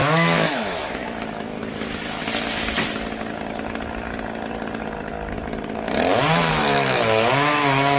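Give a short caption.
Small handheld chainsaw revving up in repeated surges as it cuts through limbs of a gum tree, dropping back to a lower running speed between cuts.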